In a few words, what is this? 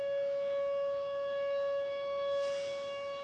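warning siren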